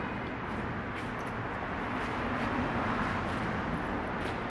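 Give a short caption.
Steady hum of vehicle and traffic noise.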